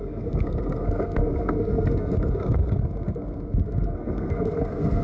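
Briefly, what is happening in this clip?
A bicycle pedicab ridden over bumpy grassy ground, with a steady rumble and irregular knocks and rattles from the frame as it jolts.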